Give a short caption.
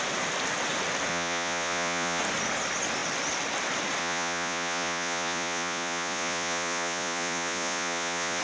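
Fast-flowing river rushing over rocks: a steady hiss of moving water.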